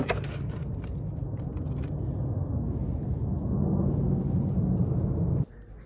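A steady low rumble that swells near the end and then cuts off suddenly, with a few light plastic clicks near the start as a tool case is handled.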